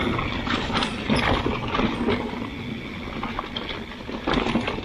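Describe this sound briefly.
Mountain bike ridden fast down a dirt singletrack covered in dry leaves: tyres rolling and crunching over leaves and rocks, with the bike knocking and rattling over the bumps in frequent short clatters.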